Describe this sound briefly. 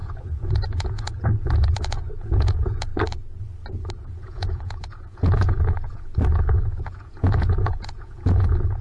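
Single-blade paddle strokes driving a va'a (outrigger canoe).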